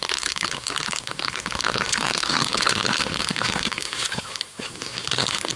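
Dry dead conifer twigs and needles catching fire, crackling in a rapid run of sharp pops that thins out after about four seconds, with one louder pop near the end.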